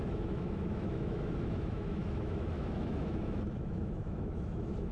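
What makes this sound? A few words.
wind noise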